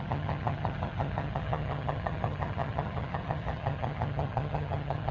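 An engine idling steadily with an even knock, about seven beats a second.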